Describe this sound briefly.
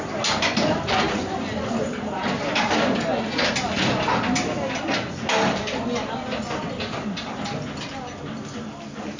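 Voices of a group talking, with scattered sharp knocks and clicks such as footsteps on wooden boards.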